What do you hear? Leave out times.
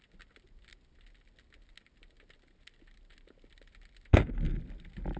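Underwater sound picked up through a camera housing.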